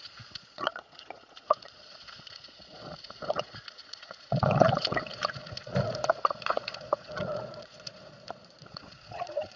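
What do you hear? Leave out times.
Underwater sound picked up by a diver's camera: a steady faint hiss and hum of water with scattered short knocks and clicks from the spearfishing gear.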